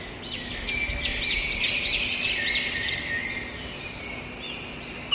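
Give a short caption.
Small birds chirping and twittering outdoors: many quick, high, overlapping chirps and glides, with louder flurries a few times.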